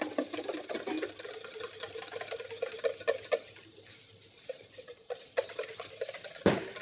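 Wire whip beating egg yolks in a stainless steel bowl: a fast, continuous clicking and scraping of wire against metal as the yolk mixture is whipped thick for hollandaise.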